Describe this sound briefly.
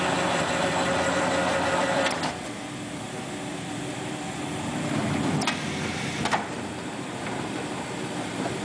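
Automated skid (pallet) indexer running through its cycle over a steady machine hum.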